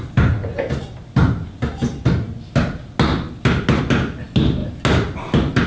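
A railing being beaten by hand in a rough rhythm of about two knocks a second.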